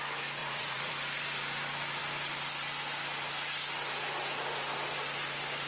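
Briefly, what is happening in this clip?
Gas-engine pressure washer running steadily, with the hiss of its high-pressure spray jet blasting grease and rust off a steel frame.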